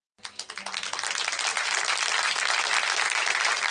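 A crowd applauding, starting about half a second in and building up over the first second or so, then holding steady.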